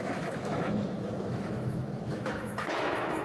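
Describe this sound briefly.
Skateboard wheels rolling on concrete, with a few sharp clacks of the board hitting the ground.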